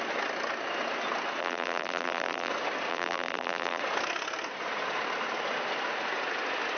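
ChTZ diesel crawler tractor moving past at low speed: the engine running with a steady knocking beat, mixed with the clatter of its steel tracks over gravel.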